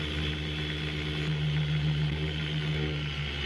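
Dual-action polisher with a foam cutting pad running on car paint with cutting compound, the cutting stage of a paint correction. It starts abruptly and runs loud and steady with an even motor hum.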